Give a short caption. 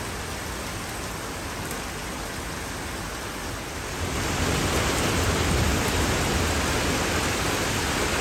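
Heavy rain in a thundery downpour, with water pouring off a roof.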